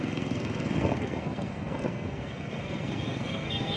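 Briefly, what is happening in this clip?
Engines of a convoy of scooters and small motorcycles running together at road speed, a steady mixed engine noise.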